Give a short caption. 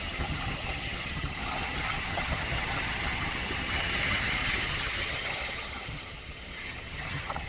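Rough, storm-driven surf breaking and foaming around the camera at water level.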